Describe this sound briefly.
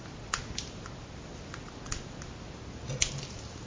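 A cockatiel cracking millet seeds off a millet spray with its beak: faint, sharp little clicks at irregular intervals.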